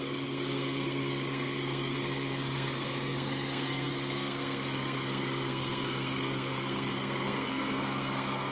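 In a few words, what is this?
truck engine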